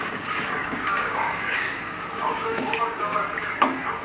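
A spatula stirring mutton pieces through thick, wet masala in an aluminium pressure cooker, with a soft, steady scraping and squelching. There is one sharp knock near the end.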